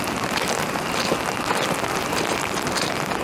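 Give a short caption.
Light rain pattering: a steady soft hiss dotted with many small, irregular drop ticks.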